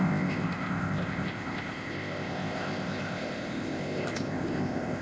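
Off-road competition 4x4's engine running steadily at a low, even pitch, dipping slightly about half a second in.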